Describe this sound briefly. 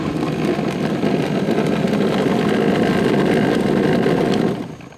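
Vibratory parts tumbler running with nuts and bolts in it.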